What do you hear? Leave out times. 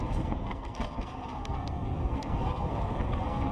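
Wind buffeting the camera and the rumble of a Kona Process 134 mountain bike's tyres rolling over a dirt trail, with many small clicks and rattles from the bike over the rough ground.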